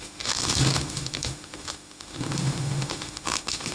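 Rustling and crinkling with a few sharp clicks as hands handle plastic toys close to the microphone, in two short spells.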